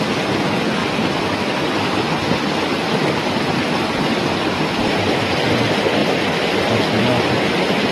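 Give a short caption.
Steady rush of running water, constant in level throughout.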